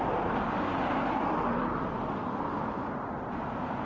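Cars passing close by on dry pavement: a steady rush of tyre and road noise that eases a little in the middle and builds again as the next car approaches near the end.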